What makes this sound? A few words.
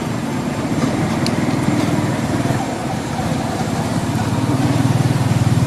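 vehicle engine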